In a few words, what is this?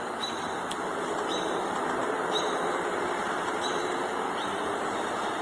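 bird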